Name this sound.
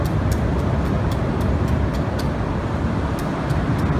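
machete chopping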